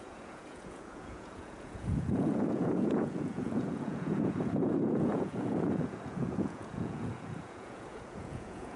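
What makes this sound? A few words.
wind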